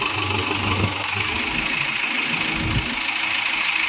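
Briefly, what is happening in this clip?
JCB backhoe loader's diesel engine idling low, under a steady hiss.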